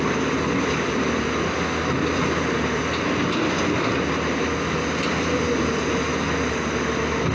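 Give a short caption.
Tata Hitachi 200 Super hydraulic excavator's diesel engine running steadily as it digs, with a few sharp knocks of rock against the steel bucket.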